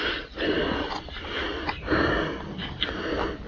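A man breathing hard through the mouth, short panting breaths in a steady run of about seven in four seconds, with a couple of faint clicks from cleaning a mushroom with a knife.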